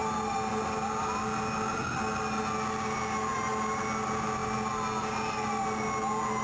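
Fire engine sirens wailing: two siren tones rise and fall every few seconds, out of step so that one climbs while the other falls, over the steady drone of the engine. Heard from inside the moving apparatus on an emergency response.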